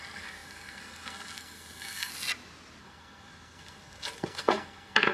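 Pencil scratching along a wooden plank as a line is marked, growing brighter and stopping abruptly about two seconds in. Near the end come four sharp knocks, the loudest sounds here.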